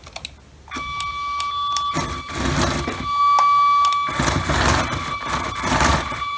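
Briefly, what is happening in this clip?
Lego locomotive's electric motor and gear train running, its driving wheels spinning on the rollers: a steady high whine over a whirring drive that swells and fades.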